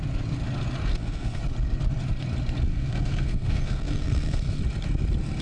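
Two-stroke IZh motorcycle engine running steadily as the bike rides along, heard from the rider's seat as a continuous low rumble.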